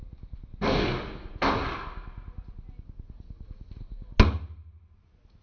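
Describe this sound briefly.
Gunshots echoing in an indoor shooting range: five irregularly spaced shots, the first three with long ringing tails.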